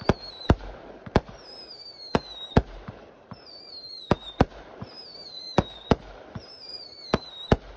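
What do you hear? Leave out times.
Aerial fireworks going off in quick succession.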